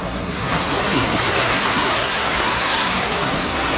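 Small sea waves breaking and washing up a sandy shore, the surf swelling and falling, with wind buffeting the microphone.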